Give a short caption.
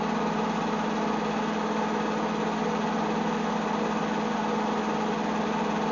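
Film projector running with a steady, unchanging mechanical hum.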